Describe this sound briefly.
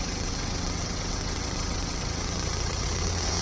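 BMW 320d four-cylinder turbodiesel idling.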